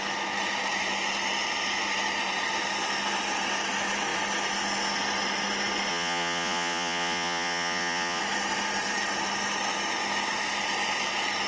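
Electric blender running steadily, its motor whirring through a jug of blended strawberry juice, with a constant low hum and no change in speed.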